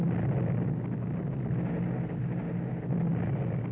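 Tornado's 27 mm Mauser revolver cannon firing long, rapid bursts in a ground firing test, the shots running together into one loud, continuous rattle.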